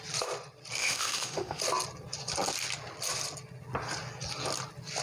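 Torn cabbage leaves scooped by hand off a plastic cutting board into a stainless steel pot: crisp rustling and crunching of the leaves in repeated short bursts, one for each handful.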